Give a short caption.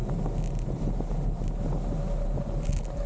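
Steady low rush of wind buffeting the microphone and tyres rolling on tarmac as a road bicycle descends at around 35 mph.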